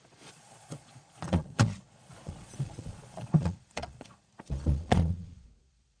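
A series of heavy, low thumps and knocks, some in quick pairs, over a faint rumble, cutting off suddenly about six seconds in.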